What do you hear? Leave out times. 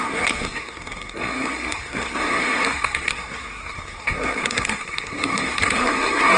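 KTM dirt bike engine revving up and down over and over as it is ridden hard around a dirt track. It is heard from a helmet camera, with wind buffeting the microphone and frequent knocks from the bumps.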